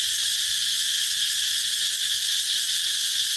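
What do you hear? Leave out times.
Cicadas singing: a loud, steady, shrill buzzing drone that never breaks.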